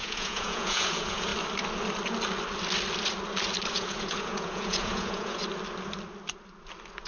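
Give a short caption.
Steady buzzing of a flying insect hovering close by.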